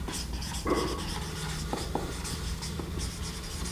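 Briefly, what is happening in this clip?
Marker pen writing on a board: faint squeaky strokes as a heading is written out, over a steady low hum.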